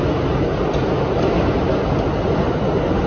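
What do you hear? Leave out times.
Subway train running through a tunnel, heard from inside the car: a steady, loud rumble of wheels on rails with a few faint clicks.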